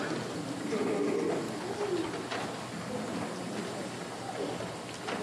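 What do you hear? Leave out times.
Soft murmured voices in a quiet hall, with a few light knocks as a metal water pitcher and bowl are handled during ritual handwashing.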